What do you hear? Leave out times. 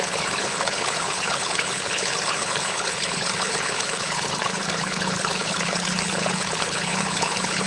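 Steady rush of water trickling through a small, weedy irrigation channel.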